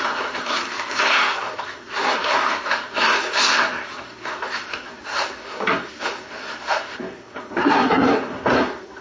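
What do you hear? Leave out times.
Kitchen counter handling sounds: irregular rustling and clattering as food, a plastic bag and containers are moved about.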